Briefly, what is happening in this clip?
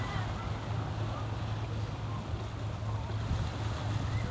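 Tour boat's engines running with a steady low drone, under a haze of wind and water noise.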